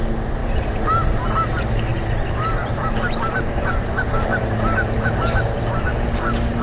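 Osprey calling: a long run of short whistled chirps, about three a second, over a steady low hum.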